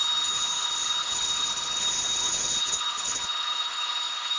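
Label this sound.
bandsaw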